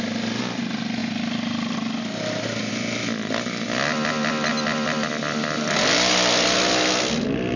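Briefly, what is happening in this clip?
Small single-cylinder scooter and mini-bike engines at a street drag race.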